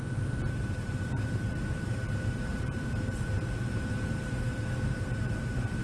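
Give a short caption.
Cabin noise of a Boeing 737-700 climbing after takeoff, heard from a seat over the wing: its CFM56-7B turbofan engines and the rushing air make a steady deep roar, with a thin, steady high whine above it.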